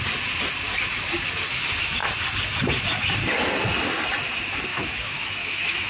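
A steady hiss, with a few sharp knocks about two and two and a half seconds in.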